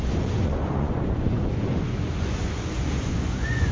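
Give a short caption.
Fast-flowing water rushing and churning through the whitewater channel of a jet-ski ride, a steady loud wash with a low rumble, with wind buffeting the microphone.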